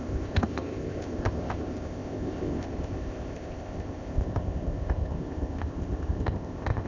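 Wind noise on the microphone of a handlebar-mounted phone while cycling over wet paving, with tyre noise and scattered sharp clicks.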